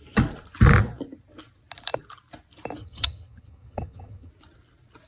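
Close mouth sounds of a person chewing fried chicken: scattered small wet clicks that thin out and stop in the second half. Two louder sounds come in the first second.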